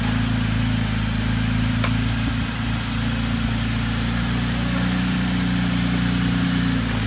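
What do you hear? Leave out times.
Third-generation Toyota Tacoma's engine running at low, steady throttle as the truck crawls up over rock.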